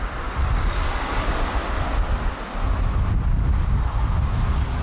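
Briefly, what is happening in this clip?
Road traffic: vehicles passing one after another, each swelling and fading over a steady low rumble.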